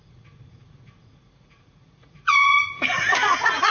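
A handheld canned air horn sounds once, a single short loud blast of about half a second, about two and a half seconds in. Voices and laughter break out straight after it.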